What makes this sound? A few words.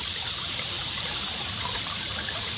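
locomotive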